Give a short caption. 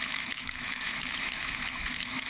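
Steady rushing wind and road noise of a moving vehicle, picked up by a camera mounted outside on its roof, with fine ticking that fits raindrops striking the camera.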